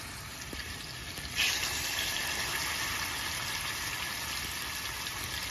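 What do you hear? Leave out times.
Yogurt-marinated chicken thigh pieces sizzling in shallow hot oil in a frying pan.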